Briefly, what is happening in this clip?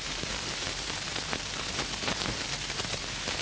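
Surface noise of an old film soundtrack: a steady hiss scattered with crackles and clicks over a low hum.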